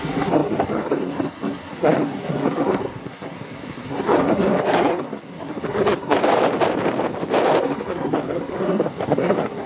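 Gusty wind buffeting the microphone in irregular surges, rising and falling every second or so.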